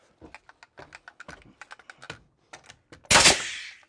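Light clicks and knocks of the tool and lumber being handled, then, about three seconds in, one loud shot from a nail gun driving a nail to fasten the new sistered joist.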